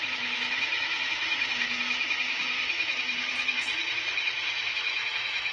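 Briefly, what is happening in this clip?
Kato AC4400CW model diesel locomotive running along the layout track, its electric motor whining and its wheels rattling on the rails.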